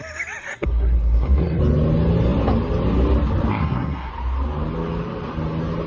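A car engine revving hard under load, with a heavy low rumble. Its pitch climbs and drops again and again as the car is driven hard. The sound starts abruptly about half a second in.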